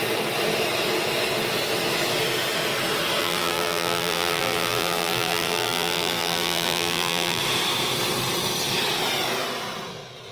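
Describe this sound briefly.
A few sharp knocks and clicks of small tools and objects being handled.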